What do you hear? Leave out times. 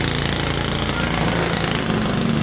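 A small engine running loudly and steadily at an even speed, a low drone with no change in pitch.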